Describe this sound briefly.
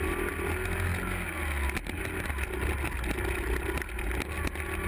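Small single-cylinder four-stroke engines of two Honda 50cc dirt bikes, an XR50R and a CRF50, running under throttle on a dirt trail, their pitch rising and falling as the riders work the throttle. Wind rumbles on the helmet camera, with a few sharp knocks from bumps.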